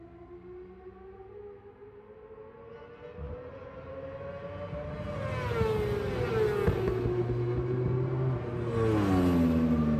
Brands Hatch GP Circuit, West Kingsdown, Longfield, UK - world superbikes 2004 ... supersport ...
world superbikes 2004 ... supersport 600s qualifying ... one point stereo mic to minidisk ... date correct ... time not ...